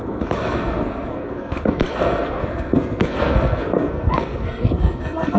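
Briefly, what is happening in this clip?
Aerial fireworks going off: dozens of sharp bangs at irregular intervals.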